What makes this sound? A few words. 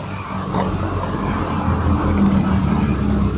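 cricket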